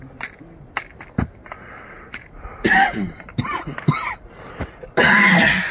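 A hiker breathing hard with wheezy breaths, then coughing harshly about five seconds in, with light scuffs and clicks of steps on rocky ground early on.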